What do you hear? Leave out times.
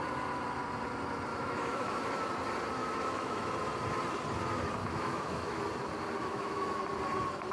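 Sur-Ron X electric dirt bike's motor and belt drive whining while riding, several tones rising and falling together with speed, over wind and tyre rumble.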